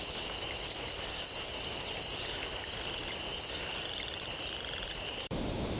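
Insect chorus trilling steadily at two high pitches, with a short chirp repeating every half second or so. It cuts off suddenly near the end, leaving a soft, even rushing noise.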